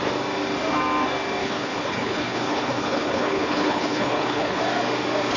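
Track-renewal machine laying concrete railroad ties, running steadily with an engine drone and a steady hum. A short beep sounds about half a second in, and a metallic clank comes near the end.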